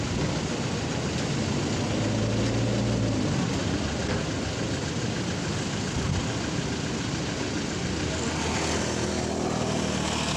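Motor vehicles passing one after another: an engine swells and fades about two to three seconds in, and a second, louder one passes about nine seconds in, over steady road noise. A single sharp click comes about four seconds in.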